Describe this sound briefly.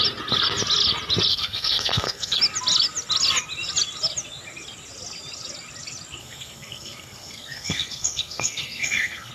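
Birds chirping on and off over faint outdoor ambience.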